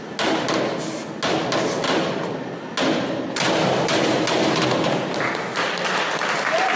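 Springboard dive: sharp thuds from the board as the diver works it and takes off, then the splash of his entry into the pool about three seconds in, followed by water washing and splashing. Voices rise near the end.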